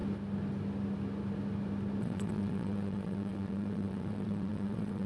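A steady low hum over a faint hiss, like an appliance or fan running, with one faint click about two seconds in.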